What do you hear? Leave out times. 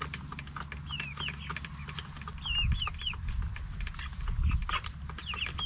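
Flock of 44-day-old Cornish Cross broiler chickens peeping and chirping in many short high calls, over a steady low hum.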